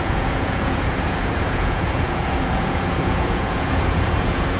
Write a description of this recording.
Near the train station, The train passes by, Zoom H2n MS+ XY